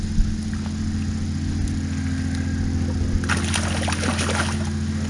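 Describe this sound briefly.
A steady low engine-like hum throughout.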